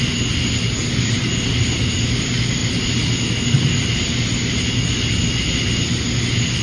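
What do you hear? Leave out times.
Steady outdoor hiss with night insects calling.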